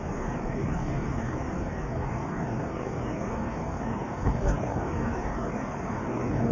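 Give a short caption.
Inside a moving Mazda RX-8, with its twin-rotor Wankel rotary engine: steady road and engine rumble at moderate speed.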